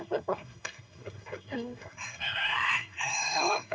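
Chickens clucking softly and tapping as they peck at scraps, then a rooster crows once, starting about two seconds in and lasting about a second and a half.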